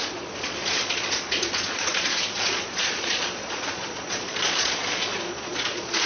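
A white packing wrapper around a camera lens crinkling and rustling as it is handled and unwrapped: a run of short, irregular crackles.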